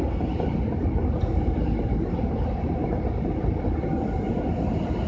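Osaka Metro 22 series subway train running, heard from inside the car: a steady low rumble of wheels on rail in the tunnel, with faint steady tones above it.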